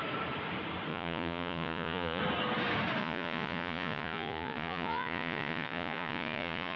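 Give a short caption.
Small kiddie roller coaster train running along its steel track: a steady rumble of wheels on rail.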